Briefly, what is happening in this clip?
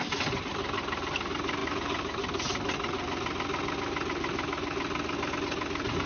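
Tractor diesel engine idling steadily as heard from the driver's seat, with a few sharp clicks during a quieter stretch.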